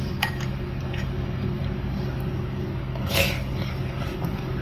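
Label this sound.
spoon and bowl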